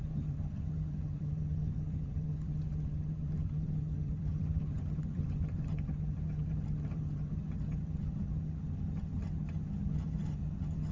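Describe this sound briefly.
Car driving slowly, heard from inside the cabin: a steady low engine hum with rumble from the tyres on brick paving.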